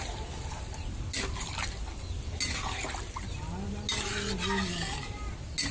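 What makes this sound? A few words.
spatula stirring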